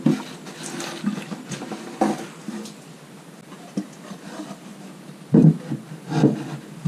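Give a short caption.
Wooden knocks and rubbing as the domed lid of an old-pine treasure chest is handled and set onto its box: a few sharp knocks.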